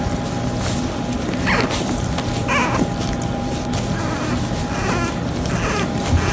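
French bulldog puppies chewing and mouthing a sock, giving a few short, high whimpers and squeaks that bend in pitch, the first about one and a half seconds in, over faint soft clicks and rustling.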